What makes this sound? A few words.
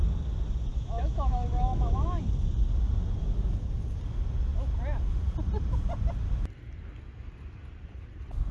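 wind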